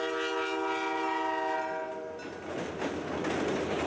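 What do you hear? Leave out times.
Locomotive MEC 510's air horn sounds the grade-crossing signal, long, long, short, long, over the fast ringing of the crossing bell.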